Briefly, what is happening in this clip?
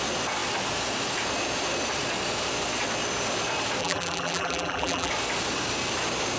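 Steady whirring drone of running screen-printing machinery and blowers, with a low hum and a high whine that wavers slightly in pitch.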